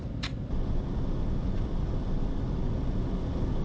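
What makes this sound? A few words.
van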